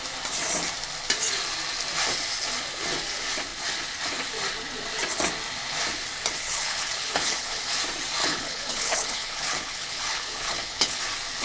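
Sliced onions, tomatoes and dried red chillies sizzling in oil in a stainless steel kadai while a perforated steel ladle stirs and scrapes them, with scattered sharp clicks of the ladle against the pan.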